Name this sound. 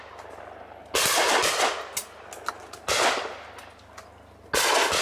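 shotgun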